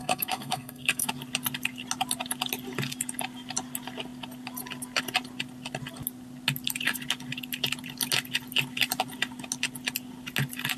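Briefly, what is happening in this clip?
Close-miked chewing and wet mouth sounds: many quick, irregular clicks and small crunches, faint overall, over a steady low hum.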